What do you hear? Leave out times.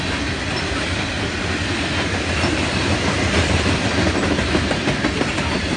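Loaded coal train's open-top hopper cars rolling past: a steady rumble of steel wheels on the rails with a continuous run of clicks over the rail joints.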